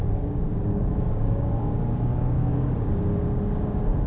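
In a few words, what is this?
car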